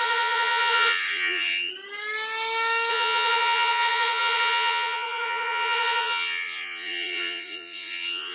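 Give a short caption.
Dremel rotary tool with a cutoff wheel running at high speed with a steady whine, its pitch sagging several times as the wheel bites into the steering-wheel rim and recovering as it lifts off, with a gritty cutting rasp during the heavier cuts. The cracks in the vintage steering wheel are being cut wider so they can be filled with epoxy.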